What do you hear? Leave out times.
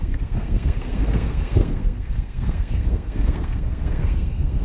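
Wind buffeting the camera microphone and tyres rumbling over a dirt trail as a mountain bike descends at speed, with constant uneven rattling from the rough ground.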